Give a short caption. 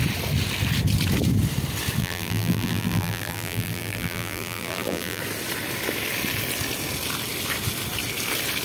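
Water from a garden hose splashing steadily onto potted plants and a concrete floor.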